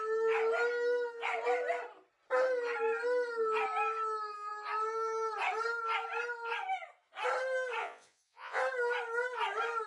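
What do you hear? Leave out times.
A white husky puppy and an Alaskan malamute howling together.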